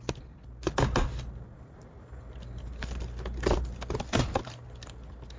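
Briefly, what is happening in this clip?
Keystrokes on a computer keyboard.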